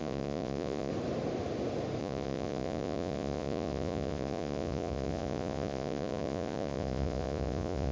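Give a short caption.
Steady rush of a fast-flowing river, an even wash of water noise that barely changes.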